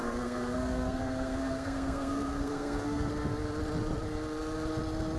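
Derbi 50cc two-stroke dirt bike engine pulling steadily under way, its pitch rising slowly and evenly as it gains speed, over a low rumble.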